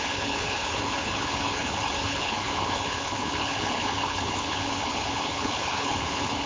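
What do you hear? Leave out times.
Belt grinder running with a steel knife blank held against the abrasive belt.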